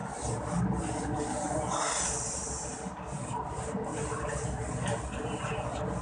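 Whiteboard being wiped clean with an eraser: faint rubbing strokes against the board, with one brief louder hiss about one and a half seconds in.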